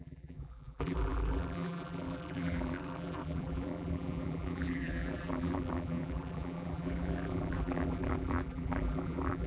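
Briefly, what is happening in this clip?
An off-road motorcycle engine revving as the bike comes down the track.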